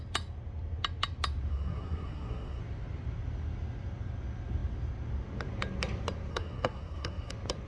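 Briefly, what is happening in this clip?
Light hammer taps in quick clusters, driving glued wooden wedges into the eye of a double bit axe head.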